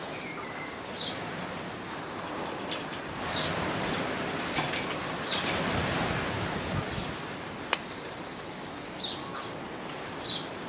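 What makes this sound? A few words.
bird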